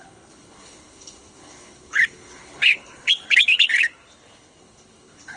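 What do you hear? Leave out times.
Red-whiskered bulbul singing.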